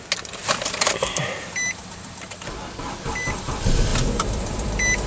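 A few clicks, then a dashboard warning chime beeping three times about a second and a half apart. About three and a half seconds in, the Nissan Sentra's 1.8-litre four-cylinder engine starts and settles into a low, steady idle.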